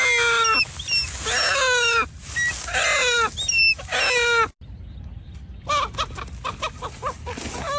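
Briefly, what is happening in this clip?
A bird giving a series of loud, harsh squawks, each sliding down in pitch.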